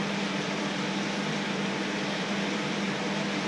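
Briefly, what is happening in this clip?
Water at a rolling boil in a pan on an electric hob: a steady hiss and bubbling over a constant low hum.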